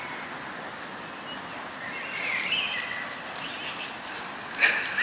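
Open-air background with a few small birds chirping, then geese honking loudly in quick repeated calls starting near the end.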